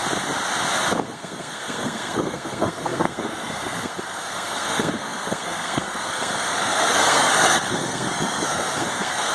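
Water cascading over concrete quay walls and steps into a harbour basin: a steady rushing noise that grows louder in the second half.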